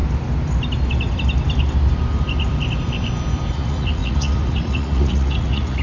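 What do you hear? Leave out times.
Wild birds singing outdoors: repeated short phrases of rapid notes, several in a row, with thin high chirps over a steady low rumble.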